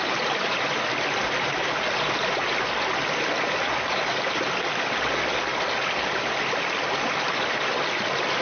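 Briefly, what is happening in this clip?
A river flowing steadily, a constant rushing of water without a break.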